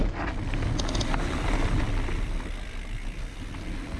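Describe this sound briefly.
Wind buffeting the microphone of a camera on a mountain bike descending a trail, with tyre noise and the bike's knocks and rattles over rough ground.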